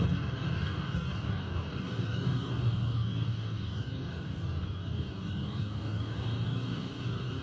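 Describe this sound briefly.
1971 Alfa Romeo 1750 GTV's twin-cam four-cylinder engine running steadily as the car drives along at speed, mixed with tyre and wind noise at a camera mounted outside on the car's flank.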